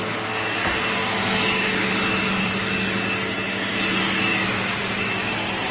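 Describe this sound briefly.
Sebo X4 upright vacuum cleaner running steadily on carpet, a constant motor hum with a high whine and small swells in loudness as it is pushed back and forth.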